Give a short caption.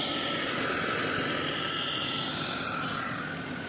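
Gas furnace starting up on its new control board: a faint low hum and a few clicks.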